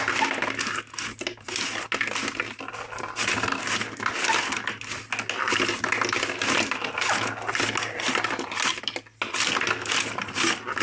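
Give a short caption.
Glass marbles clicking and rattling on a cardboard marble run and its cardboard escalator: a dense, irregular clatter of small clicks.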